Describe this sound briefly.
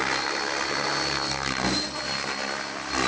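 Electric 700-size RC helicopter flying low, its main rotor blades spinning at about 2040 rpm headspeed and buzzing loudly under a steady high whine. The sound swells and fades, rising and falling in pitch as it passes close and swings through manoeuvres.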